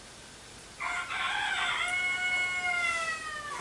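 A rooster crowing once: a rough start, then a long held call that sags slightly in pitch before breaking off.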